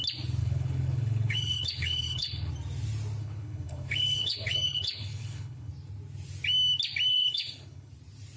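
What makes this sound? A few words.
tailorbird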